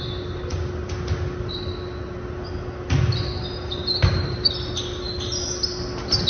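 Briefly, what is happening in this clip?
Sneakers squeaking on a hardwood gym floor during a volleyball game.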